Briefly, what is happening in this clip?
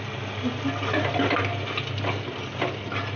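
A wooden spatula stirs and scrapes onion-ginger-garlic masala frying in oil in an aluminium pressure cooker, over a low sizzle.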